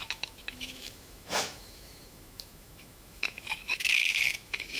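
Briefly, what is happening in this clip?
Knife cutting wood by hand.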